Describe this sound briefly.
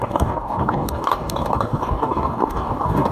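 YT Capra enduro mountain bike rolling fast down a gravel track: tyres crunching over loose stones and the bike rattling and clicking over the bumps.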